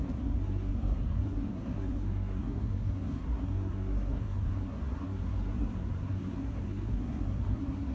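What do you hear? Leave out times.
Stationary SMRT C151A metro train.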